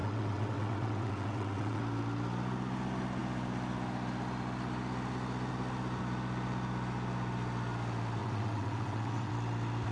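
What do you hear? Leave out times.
Engine of a Case skid-steer loader running steadily under load while it lifts pallets of bee boxes.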